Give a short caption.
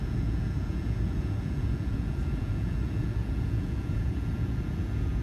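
Boeing 737-800 cabin noise from a window seat over the wing during the descent to land: the CFM56-7B engines and airflow make a steady low rumble with a faint steady whine above it.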